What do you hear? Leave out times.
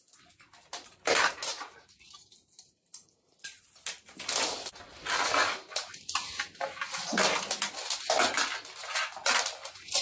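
A tangled string of Christmas fairy lights being shaken and pulled apart.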